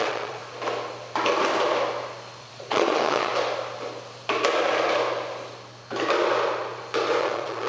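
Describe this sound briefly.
A chimpanzee making noise with a red plastic tub held against its mouth.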